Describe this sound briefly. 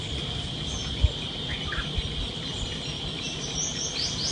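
Steady, high-pitched insect drone with scattered short bird chirps.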